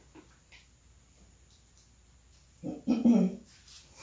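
A brief voiced sound near the end of a quiet stretch: a short call followed at once by a longer pitched one.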